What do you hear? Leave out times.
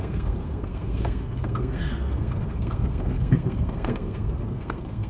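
Ford Transit van driving slowly over gravel and dirt: a steady low road rumble with scattered small clicks, rattles and knocks.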